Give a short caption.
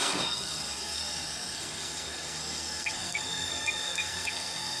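Race-quad brushless motor spinning a 3D-printed 120 mm fan at about 5,000–5,500 RPM, a steady high whine over rushing air.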